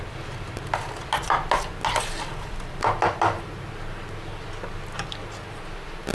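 Steel spoon beating a thick wheat-flour and jaggery batter in a stainless steel bowl, with sharp clinks of the spoon striking the bowl's side in two quick runs of three or four, about a second and two and a half seconds in.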